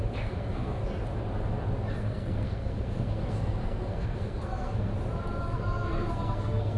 in the station platform, Station information broadcast, The train passed
Taoyuan City, Taiwan, 22 December 2017